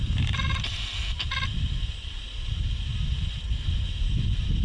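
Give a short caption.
Wind buffeting the microphone in uneven gusts, over a steady high hiss.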